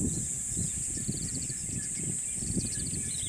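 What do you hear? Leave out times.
African bush evening chorus: a steady high insect drone with repeated short, rapid trills and scattered bird chirps, over low irregular rumble and thumps.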